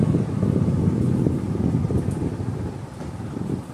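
Low, uneven rumble of air buffeting the microphone, with no speech over it.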